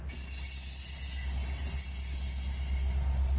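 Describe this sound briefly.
Coal train rolling past: the steel wheels of the hopper cars squeal and rumble on the rails.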